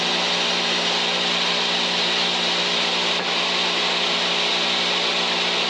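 Table saw running steadily and ripping a 2x4 lengthwise in half, the wood hiss over a constant motor hum.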